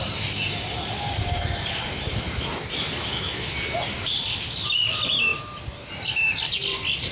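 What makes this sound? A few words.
birds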